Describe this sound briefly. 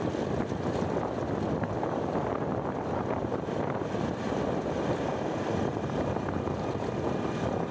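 Motorcycle ride: a steady rush of wind over the phone microphone with the motorcycle's engine running underneath, and a faint steady whine.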